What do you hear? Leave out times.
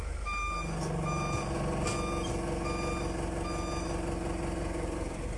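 Truck's reverse-gear warning beeper beeping repeatedly over the steadily idling engine, sounding because reverse is selected while the newly replaced clutch master and slave cylinders are checked.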